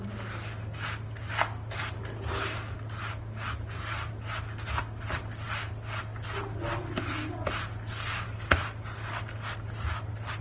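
Metal spoon stirring and scraping a crumbly rice mixture in a plastic bowl, in repeated strokes about two or three a second, over a steady low hum. One sharp click about eight and a half seconds in.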